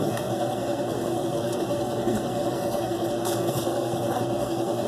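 A steady low electrical hum, with a few faint taps and rustles of a small cardboard tarot-card box being opened by hand about three to four seconds in.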